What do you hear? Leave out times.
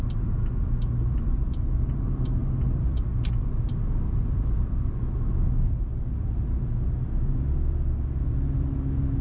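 In-cabin sound of a 2022 Proton Iriz 1.6-litre petrol hatchback with a CVT driving at road speed: a steady low rumble of engine and road noise.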